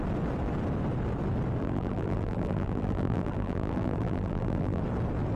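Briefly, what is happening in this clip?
Heavy wind rush over the microphone of a TVS Apache RTR 160 2V motorcycle riding at about 90 to 100 km/h, with its single-cylinder engine running steadily at high revs underneath.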